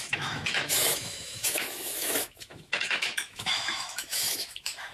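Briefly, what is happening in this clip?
Hot-and-sour sweet potato noodles being slurped from a metal bowl with chopsticks, several separate slurps, with light clinks of chopsticks against the bowls between them.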